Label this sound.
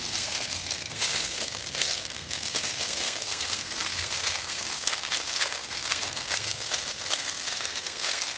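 plastic bag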